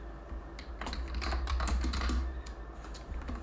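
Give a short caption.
Computer keyboard being typed on: irregular runs of key clicks with short pauses between them, over a steady low hum.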